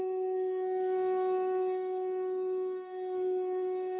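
A blown conch shell (shankh) sounding one long, steady horn-like note, with a brief dip about three seconds in before the note swells again.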